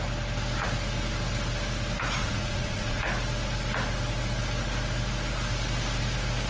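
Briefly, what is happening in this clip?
Large kitchen knife cutting a sweet potato into fries on a plastic cutting board.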